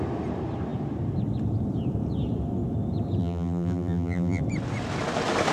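Osprey calling from its nest: a series of short, high chirps over a low rumble. About four and a half seconds in, a steady hiss comes up.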